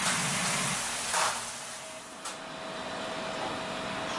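Hamburg steak sizzling on a hot iron serving plate, with two sharp clinks of cutlery. About two seconds in this gives way to the steady hum of a JR West commuter train standing at the platform.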